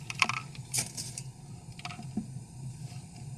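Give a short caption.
Dry spaghetti rattling and clicking as it is shaken out of a pasta container and dropped into a stainless steel pot.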